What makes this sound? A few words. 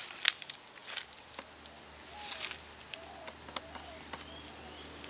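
ambience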